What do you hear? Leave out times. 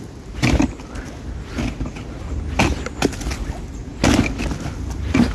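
A wooden stick striking a dead, rotting tree stump again and again.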